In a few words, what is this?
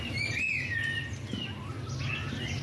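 rooster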